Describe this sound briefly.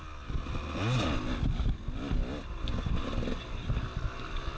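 Off-road motorcycle engine revving up and dropping back again and again while riding a tight wooded trail. Its pitch rises and falls repeatedly, with many short knocks and rattles throughout.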